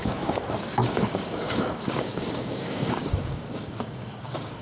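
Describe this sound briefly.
Dense chorus of insects, a steady high-pitched chirring.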